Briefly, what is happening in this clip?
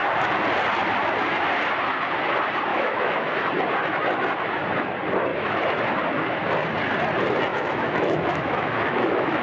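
Loud, continuous jet noise from a Eurofighter Typhoon's twin EJ200 turbofans during a flying display.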